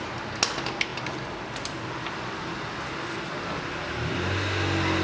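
A few light metallic clicks as parts are handled under the engine, then a motor vehicle's engine hum that swells in about four seconds in and holds steady.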